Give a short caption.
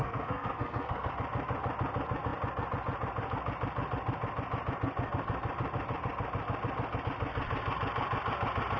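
A bangka's small engine running steadily, with a rapid, even chugging pulse.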